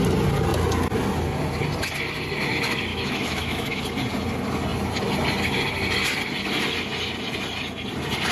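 A 14-cup food processor running, its motor blending frozen banana and blueberries. The loud, low hum drops suddenly about a second in, and the machine then runs on steadily at a lower level.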